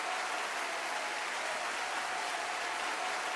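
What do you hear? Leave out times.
Steady stadium crowd noise: a large crowd clapping and murmuring in a dense, even hiss.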